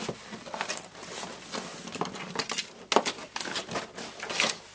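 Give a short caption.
A large cardboard shipping box being opened by hand: irregular rustling, scraping and tearing of cardboard, with crinkling of crumpled kraft packing paper.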